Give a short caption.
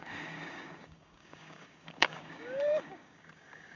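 Thin black ice on a frozen mountain lake cracking and singing under skaters: sharp cracks.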